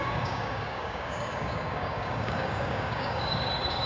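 Steady hubbub of a sports hall during a youth team game, with a few faint knocks like a ball bouncing.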